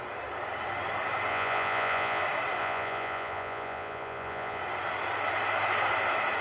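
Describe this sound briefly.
3 kW air-cooled GMT CNC milling spindle, driven by a Fuling inverter, running with a steady whine.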